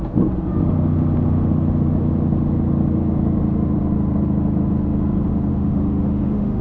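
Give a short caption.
2007 Honda VFR800 Interceptor's V4 engine and exhaust under way on a ride. Its note climbs with the throttle and falls back several times.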